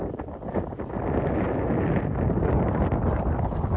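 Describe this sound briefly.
Wind buffeting the microphone of a camera on a moving vehicle.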